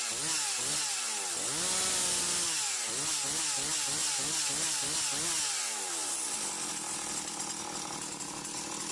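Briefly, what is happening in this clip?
Husqvarna 340e two-stroke chainsaw running just after being pull-started.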